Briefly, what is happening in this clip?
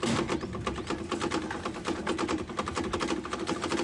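A homemade bicycle 'silencer' (a plastic bottle strapped to the rear frame with a thin plastic card inside striking the spokes) gives a fast, steady rattling clatter as the rear wheel is spun by turning the pedal by hand.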